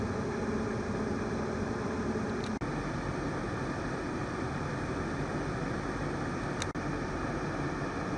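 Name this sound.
vehicle engine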